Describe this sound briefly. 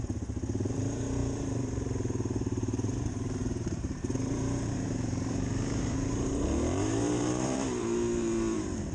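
Single-cylinder four-stroke dual-sport motorcycle engine running under way.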